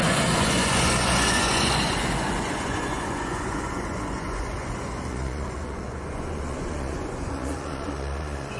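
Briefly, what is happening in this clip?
Heavy city traffic at a busy intersection: a steady rumble of car and truck engines.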